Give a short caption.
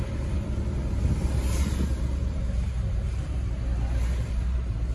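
Steady low rumble of a moving car heard from inside the cabin, engine and road noise together.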